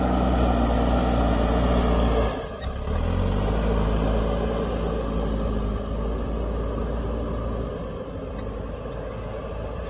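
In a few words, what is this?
backhoe loader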